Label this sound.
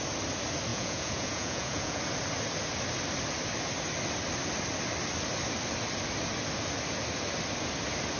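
waterfall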